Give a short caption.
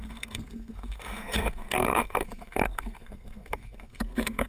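Muffled underwater noise heard through an action camera's housing on a spearfishing dive: water rushing and many sharp clicks and knocks.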